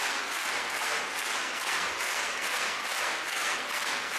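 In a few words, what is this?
audience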